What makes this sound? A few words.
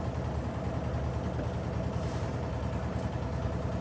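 concrete mixer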